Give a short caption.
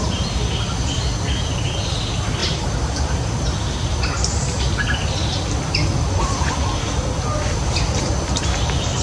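Outdoor ambience: a steady low rumble and a thin, steady high tone.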